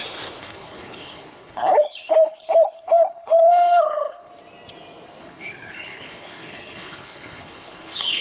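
Barred-owl hoot imitated loudly and close by a turkey hunter: four short hoots and a longer drawn-out last note, the 'who cooks for you' rhythm. It is the owl locator call used at dawn to make a gobbler shock-gobble and give away where he is.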